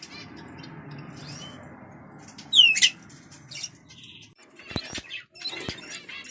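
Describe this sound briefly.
Budgerigars chattering and chirping.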